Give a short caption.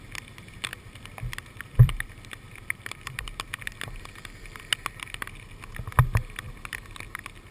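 Adventure motorcycle riding slowly over a rough, wet dirt road, its engine a muffled low rumble under many small clicks and knocks from the camera and bike jolting.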